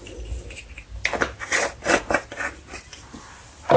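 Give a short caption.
Light clicks and scrapes of a teaspoon and spice containers handled on a kitchen counter.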